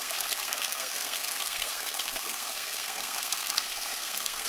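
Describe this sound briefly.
Water trickling and running steadily, a constant hiss flecked with fine crackles.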